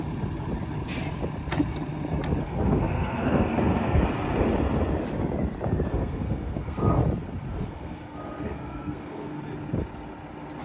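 Freightliner M2 rear-loader garbage truck running and pulling up to a stop, its diesel engine rumbling steadily, with two short air-brake hisses, about a second in and again past the middle. Near the end a burst of knocking and clatter as a plastic wheelie bin is tipped into the rear hopper.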